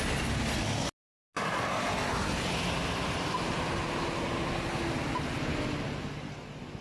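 City street traffic noise: a steady rumble of passing cars, which drops out completely for a moment about half a second in and grows quieter near the end.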